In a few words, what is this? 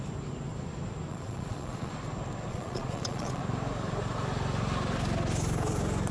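vehicle engine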